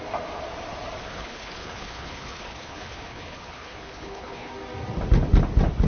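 Steady rain, then a thunderclap about four and a half seconds in: a low rumble with several loud cracks over about a second.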